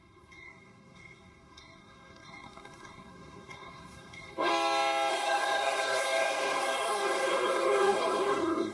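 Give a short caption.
BNSF diesel freight train approaching, its rumble growing louder.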